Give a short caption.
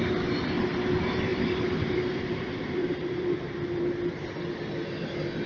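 PKP Intercity passenger train hauled by an EP07 electric locomotive, rolling past on the rails with a steady rumble and a constant hum, slowly fading as it moves away.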